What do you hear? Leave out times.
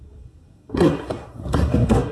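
A few dull thumps and knocks.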